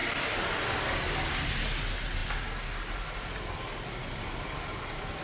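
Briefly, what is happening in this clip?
Traffic passing on a wet road: a coach bus and cars going by close, tyres hissing on the wet asphalt.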